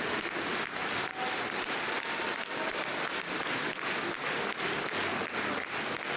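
Theatre audience applauding steadily during ballet curtain-call bows, with sharp individual claps close by standing out from the dense clapping.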